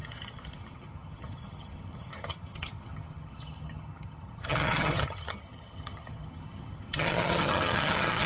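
Two-stroke motorized-bicycle engine cranked by its recoil pull start: a short pull about four and a half seconds in, then a second, longer burst of about two seconds that cuts off near the end.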